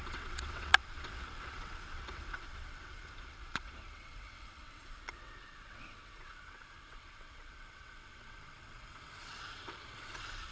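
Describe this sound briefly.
Motorcycle riding on a wet road in the rain, heard from a helmet-mounted camera.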